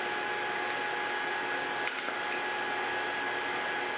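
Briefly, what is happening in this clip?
Powered tube bender's motor running steadily with a whine of a few fixed tones while it bends an unannealed 6061-T6511 aluminum tube.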